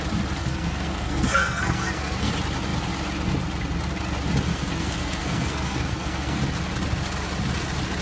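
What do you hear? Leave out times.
Steady low rumble of a vehicle driving through deep floodwater, with water washing past under an even hiss.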